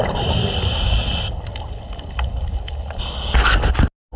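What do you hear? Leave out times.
Underwater sound picked up by a GoPro in its housing: a low, muffled rumble of moving water.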